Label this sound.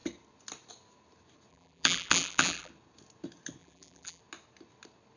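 hammer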